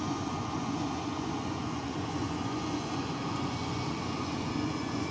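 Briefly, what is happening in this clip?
Siemens Taurus EU44 electric locomotive moving slowly past a platform, its traction equipment giving a steady whine of several held tones over a continuous running hum.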